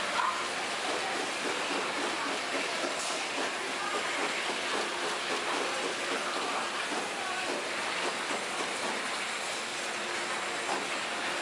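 Automatic plastic-bottle filling and capping line running: a steady, dense clatter of plastic bottles jostling along the stainless-steel conveyor and through the capping machine.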